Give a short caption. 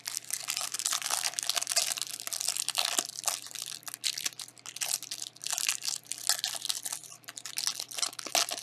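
Plastic wrapper of a Panini Chronicles soccer card pack being torn open and crinkled by hand.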